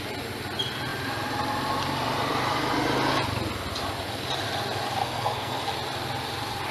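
A motor vehicle engine running, growing louder to a peak about three seconds in, then dropping away and returning more faintly, over a steady low hum.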